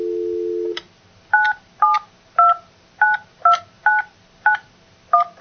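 Dial tone from an Alcatel-Lucent 8018 deskphone, two steady tones, cut off about half a second in, followed by about ten touch-tone (DTMF) beeps, each a short two-note tone, roughly two per second, as a phone number is keyed in.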